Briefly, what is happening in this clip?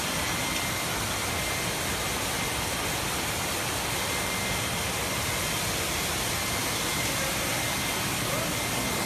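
Steady machine noise of a Simonazzi Bluestar rotary isobaric filler running.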